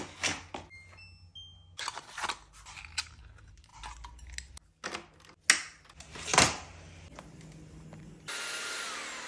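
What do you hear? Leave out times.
A run of sharp plastic clicks and knocks as a cordless stick vacuum and its docking base are handled and parts twisted into place.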